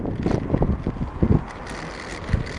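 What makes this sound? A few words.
bicycle ride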